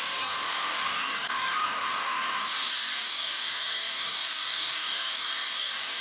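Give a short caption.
Marble-processing machinery running wet: a multi-head slab polishing line, circular saw blades cutting marble slabs under water spray, and a grinding head working a marble block.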